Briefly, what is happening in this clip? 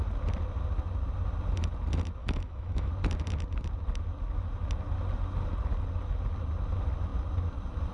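Wind buffeting the microphone and rough road noise from a racing bicycle at speed, a steady heavy rumble, with scattered sharp clicks and rattles throughout.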